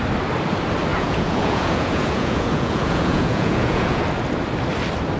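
Surf breaking and churning against a rocky shoreline, a steady rush of white water that swells a little midway, with wind rumbling on the microphone.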